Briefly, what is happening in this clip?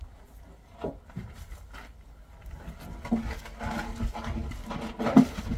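Long wooden roof poles knocking and scraping against the cinder-block wall top as they are hauled up and laid in place: a run of irregular knocks and clunks.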